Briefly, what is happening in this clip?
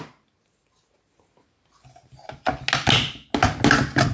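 Stihl MS361 chainsaw's plastic top cover and engine parts being taken off and handled: irregular clicks, knocks and thunks in short clusters.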